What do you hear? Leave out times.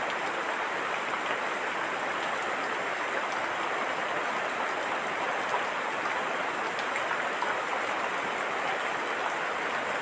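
Steady rain falling: an even hiss with a few faint drop ticks scattered through it.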